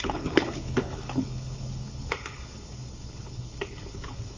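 Irregular light clicks and knocks, about seven in all, of a fuel pump assembly's plastic and metal parts being handled and pried apart by hand.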